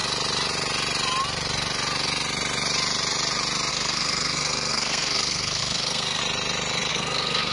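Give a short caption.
Small single-cylinder engine of a two-wheel hand tractor running steadily under load, its cage wheel churning through flooded paddy mud.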